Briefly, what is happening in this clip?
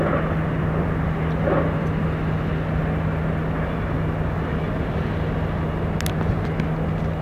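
Outdoor city and harbour ambience heard from high above: a steady low hum of distant traffic and machinery over a broad noise wash.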